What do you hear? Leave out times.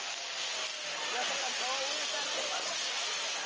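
Castillo firework tower burning: a steady loud hiss of spark fountains and spinning fire-wheels, with crowd voices beneath.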